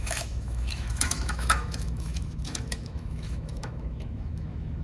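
Tape measure being pulled out and laid across a plastic-wrapped stainless griddle: scattered light clicks, scrapes and rustles, mostly in the first two seconds, over a low steady hum.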